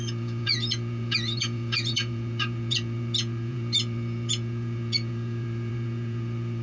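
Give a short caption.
Peregrine falcon calling.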